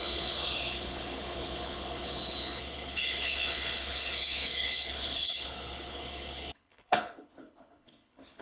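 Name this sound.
table saw, hand plane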